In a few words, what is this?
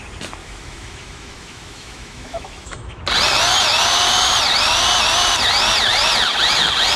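pole saw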